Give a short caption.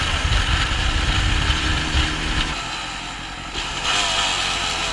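Yamaha DT 200 two-stroke single-cylinder dirt bike engine running under throttle while riding.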